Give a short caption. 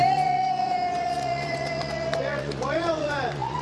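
Steady low engine drone of a plane overhead.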